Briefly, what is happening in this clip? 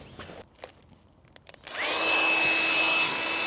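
Xped battery-powered mini pump running to inflate an air pad or pillow.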